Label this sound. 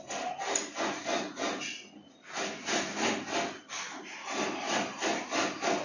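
kitchen knife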